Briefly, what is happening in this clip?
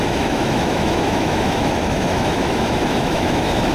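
River current rushing past shoreline rocks: a steady, even rush of water.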